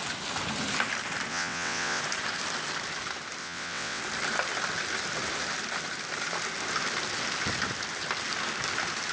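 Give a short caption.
Heavy rain from a severe thunderstorm pouring down in a steady, dense hiss.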